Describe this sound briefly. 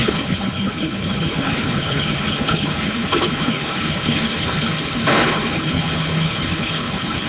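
Chicken pieces sizzling in an aluminium wok over a portable gas burner, a steady hiss.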